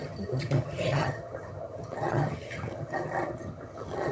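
Roasted grated coconut being scraped by hand off a steel plate into a stainless-steel mixer-grinder jar: a sharp clink of the plate on the jar rim at the start, then irregular soft scraping and rustling.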